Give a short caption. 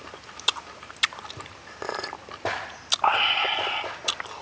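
Close-up eating sounds: wet chewing and biting on grilled octopus, with many short crunches and clicks, and now and then a longer sip from a ceramic teacup.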